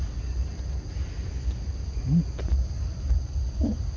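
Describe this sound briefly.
Steady high-pitched drone of insects in the surrounding vegetation, unbroken throughout.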